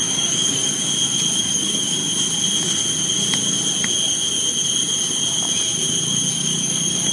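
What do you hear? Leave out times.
Insects calling in one unbroken, high-pitched tone, with a few faint clicks over a low background rumble.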